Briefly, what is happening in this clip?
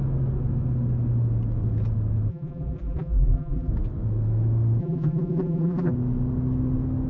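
Inside the cabin of a 2018 Suzuki Swift Sport (1.4 turbo four-cylinder, Stage 1 tune, catback exhaust) driven hard on track.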